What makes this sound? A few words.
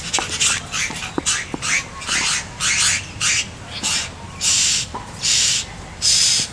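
bowerbird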